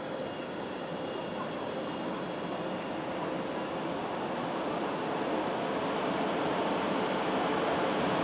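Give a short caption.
A DB Class 112 electric locomotive of East German design accelerating a double-deck regional train: steady traction and wheel noise with a few faint steady tones, getting louder as it passes.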